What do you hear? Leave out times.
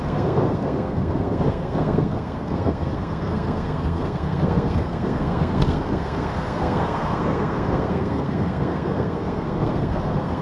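Steady wind noise buffeting a Garmin VIRB action camera's microphone on a bicycle coasting downhill at about 25 mph.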